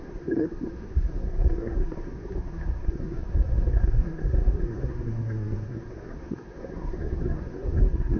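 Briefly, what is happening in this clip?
Muffled underwater water noise picked up by a camera in a waterproof housing: a dull, uneven rumble of moving water with irregular low thumps and sloshing.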